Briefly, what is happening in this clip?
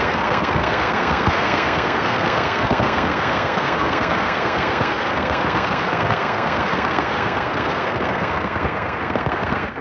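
Loud, steady wind rushing over a phone's microphone in a moving car, mixed with the car's road noise.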